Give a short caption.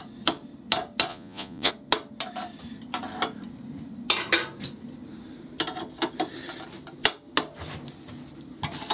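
Ball-peen hammer striking a forged steel trace hook held on a bending jig clamped in a leg vise.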